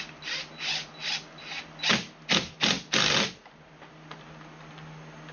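DeWalt cordless impact driver tightening a bracket bolt in short trigger bursts: several light blips, then three or four loud ones around the middle, the last held for about half a second as the bolt is driven home.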